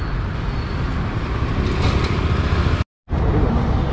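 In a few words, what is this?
traffic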